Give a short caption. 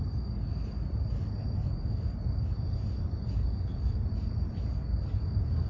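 A cricket trilling steadily in a fast-pulsed high note.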